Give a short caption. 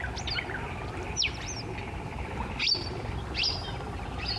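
Birds chirping.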